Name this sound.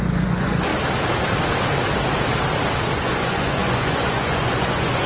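floodwater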